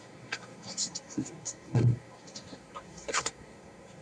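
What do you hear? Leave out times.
Gloved hands handling cardboard trading-card boxes and packs on a table: scattered light clicks and rustles.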